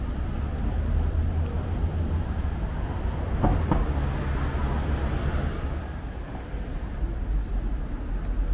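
Traffic on a city street: a steady low rumble, with a vehicle swelling past about four to five seconds in and a brief sharp knock just before it.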